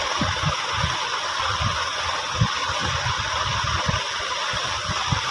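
Steady hiss of background noise with uneven low rumbles, like air buffeting the microphone.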